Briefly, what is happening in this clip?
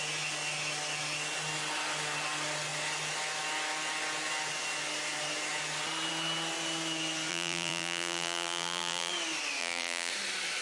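Random orbital sander running on an old wooden drawer frame, sanding out ink stains.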